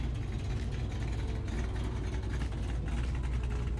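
Car engine running with a steady low rumble.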